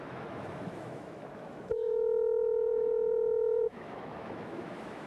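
Telephone ringback tone over an open phone line: line hiss, then one steady ring lasting about two seconds, starting about one and a half seconds in, as an outgoing call rings at the other end.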